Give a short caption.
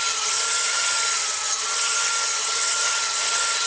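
Angle grinder with a sanding disc grinding the edge of a steel saw-blade blank clamped in a vise.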